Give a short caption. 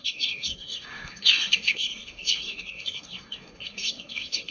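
Baby chicks peeping: many short high-pitched chirps overlapping without pause.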